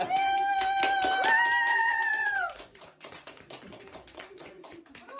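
A long, high-pitched excited squeal held for about two seconds, stepping up in pitch partway, over a small group clapping; the squeal cuts off and the clapping and murmuring carry on more quietly.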